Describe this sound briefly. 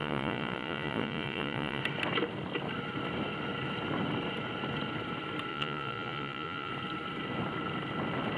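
Bicycle riding along a tarmac path, heard through a bike-mounted camera.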